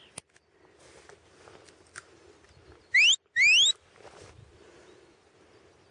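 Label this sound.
whistle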